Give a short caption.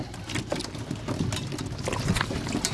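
Irregular light taps and knocks of small sardines being picked up by hand off the wet floor of an inflatable boat.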